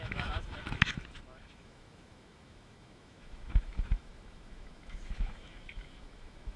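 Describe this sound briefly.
Water sloshing and gurgling around a camera dipped below the surface, with irregular bursts of muffled, bubbly underwater noise and low rumble.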